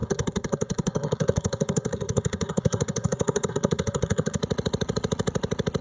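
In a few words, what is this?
outboard motor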